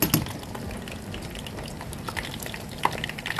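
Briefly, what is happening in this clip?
Battered chicken pieces deep-frying in a pot of hot oil.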